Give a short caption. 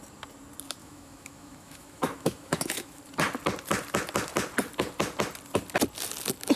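A sickle's curved blade hacking and prying into a rotting log.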